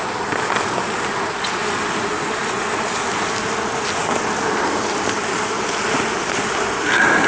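A large cluster of honey bees buzzing steadily, a dense hum of many bees stirred up as they are brushed off the comb in a tree stump.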